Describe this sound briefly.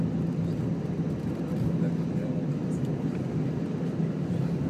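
Cabin noise of an Airbus A319 taxiing: a steady low rumble with a constant hum from the jet engines at low power, heard from inside the cabin.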